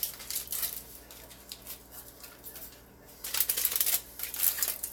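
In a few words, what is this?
aluminium foil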